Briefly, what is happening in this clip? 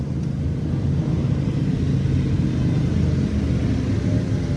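A procession of motorcycles riding past one after another at low speed, their engines running in a continuous rumble. Several pass close by, each with its engine note dropping in pitch as it goes past.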